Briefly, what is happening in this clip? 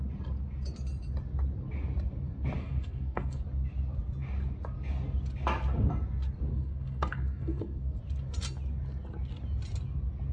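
Scattered metallic clicks and ticks of steel tie wire being twisted around rebar with a hooked tie tool, with the tool and wire knocking against the bars. Under it runs a steady low hum.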